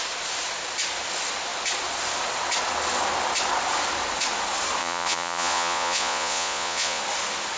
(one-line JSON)
{"title": "Póvoa de Varzim, Portugal - Corn watering Balazar", "date": "2016-08-19 22:45:00", "description": "Watering of corn at night, some cars, Zoom H6", "latitude": "41.41", "longitude": "-8.65", "altitude": "48", "timezone": "Europe/Lisbon"}